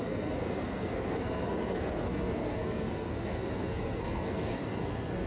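Steady noise of an R211A subway car standing at a station with its doors open.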